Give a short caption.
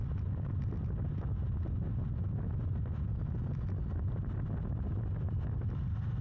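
Wind buffeting the action camera's microphone on a fast road-bike descent: a loud, steady, low rumble with no break.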